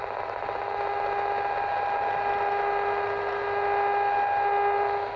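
Medium-wave (AM) radio reception noise. A rapid pulsing buzz of interference gives way about half a second in to a steady whining tone over static. Near the end the tone drops out and the static shifts to a hissier sound with a higher whistle.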